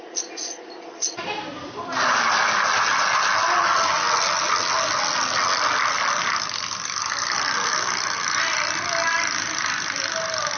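A few sharp metal clicks and knocks as a steel sprocket is fitted onto a small wheel hub. After a couple of seconds a steady rattling whir takes over: a small pneumatic wheel spinning freely on its ball-bearing hub.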